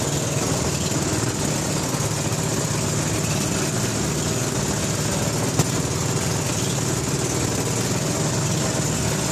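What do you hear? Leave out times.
Motorized outrigger boat's engine running steadily while under way, a continuous loud drone with a constant rush of noise over it.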